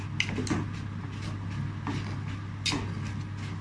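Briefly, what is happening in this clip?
Metal utensils turning cooked rice pulao in a pot.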